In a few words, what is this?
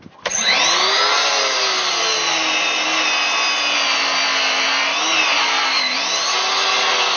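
miter saw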